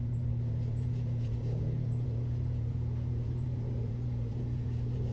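Steady low electrical-sounding hum, with faint short high chirps every second or so and a few soft ticks.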